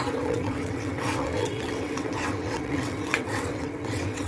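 Steel spoon stirring agar-agar mixture in a steel pot, scraping along the bottom, with a sharp clink of spoon on pot just after the start and a lighter one about three seconds later.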